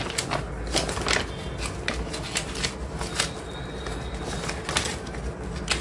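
Paper instruction booklet being handled and its pages turned over: irregular rustling, flapping and crinkling of paper.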